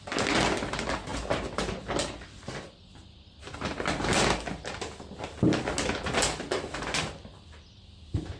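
Groceries being unpacked from a paper shopping bag: the paper rustles and crackles in bursts, and an item is set down on the table with a sharp knock about five and a half seconds in.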